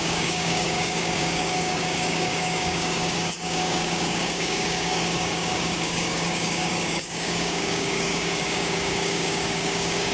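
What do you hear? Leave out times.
Concrete mixer truck's diesel engine running steadily as the truck pours concrete down its chute.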